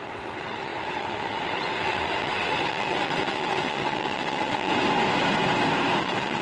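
A vehicle passing by off-screen: a steady rumble that swells to its loudest about four and a half seconds in and then fades.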